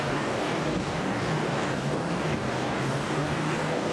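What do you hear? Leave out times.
Whitewater rapids rushing loudly, with a jet boat's engine running underneath. The engine note rises and swells several times as the boat powers up through the rapid.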